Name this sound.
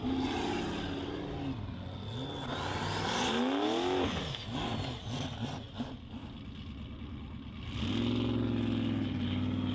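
race car engine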